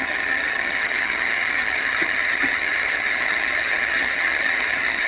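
CB radio receiver tuned to channel 38 lower sideband, its speaker giving steady hissing static with no voice on the channel.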